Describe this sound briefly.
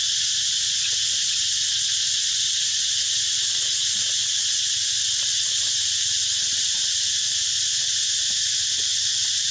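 Steady, unbroken chorus of insects, shrill and high, with faint scattered ticks underneath.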